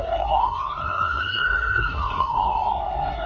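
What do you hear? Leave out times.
Fire engine siren wailing, heard from on board the truck.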